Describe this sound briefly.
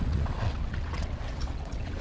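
Wind buffeting the microphone over water splashing and lapping against a small boat's hull, with a steady low rumble underneath.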